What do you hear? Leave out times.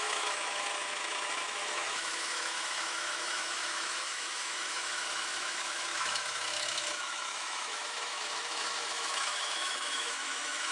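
Corded DeWalt reciprocating saw with a fresh blade cutting through an aluminum bicycle frame tube: a steady, loud rasping buzz of the blade in the metal.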